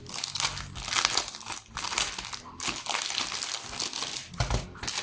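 Clear plastic packaging crinkling as a rolled diamond painting canvas in its plastic sleeve is handled and unrolled, with a dull thump near the end.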